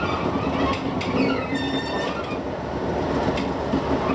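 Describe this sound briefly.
Train passing slowly and close by: a steady engine or motor hum, wheels clicking over rail joints and squealing on the rails.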